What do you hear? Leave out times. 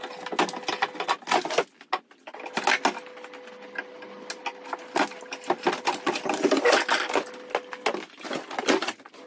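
Plasterboard being pulled and prised off a timber stud frame: a run of irregular sharp cracks, snaps and knocks as the board breaks away from its fixings.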